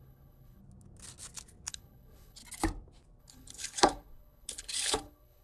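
Handling sounds: a few sharp knocks and rustles as paper-wrapped ball shells are dropped into the black tubes of a wooden shell rack. The loudest knock comes about halfway through, followed by a short rustle.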